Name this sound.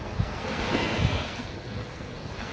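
waves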